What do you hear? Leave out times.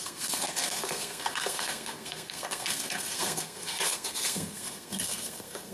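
Paper rustling and soft scraping as a paper tag and the pages of a handmade junk journal are handled, in irregular short bursts.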